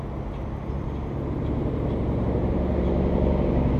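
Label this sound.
engine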